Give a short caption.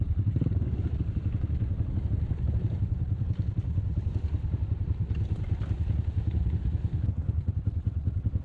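Enduro dirt bike engine running steadily under way on a trail ride.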